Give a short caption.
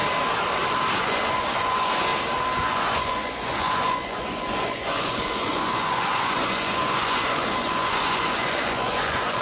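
Cordless stick vacuum cleaner running.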